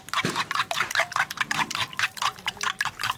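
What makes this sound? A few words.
egg beating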